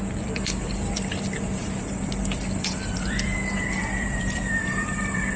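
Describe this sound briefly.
A person eating grilled barbecue food dipped in sauce: chewing and biting with many scattered small clicks and smacks, over a steady low hum and a constant high-pitched whine.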